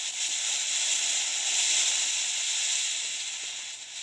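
Ground fountain firework spraying sparks with a steady hiss that eases off slightly near the end.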